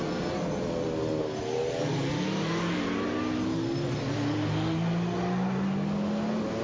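Road traffic passing close: car and truck engines accelerating away, their note rising steadily over several seconds, over a haze of tyre and engine noise.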